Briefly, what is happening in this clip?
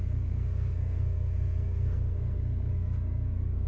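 Hakodate City Tram 3000-series car 3002 heard from inside, standing still. Its onboard electrical equipment gives a steady low hum with several fixed tones and a fast, even low throb.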